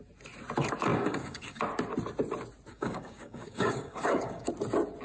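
An LED headlight bulb being worked into a snowmobile's plastic headlight housing by hand: scattered short clicks, knocks and scrapes as the bulb and plastic parts are pushed and turned.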